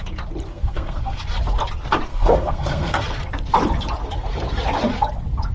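Water lapping and slapping irregularly against the hull of a small aluminium boat, over a steady low rumble, with one sharper knock about two and a half seconds in.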